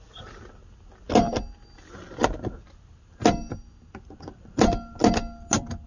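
Plastic interior light switch in the rear cabin of a 1994 Mitsubishi Delica Space Gear, clicked on and off several times: about seven sharp clicks spread over four to five seconds, starting about a second in.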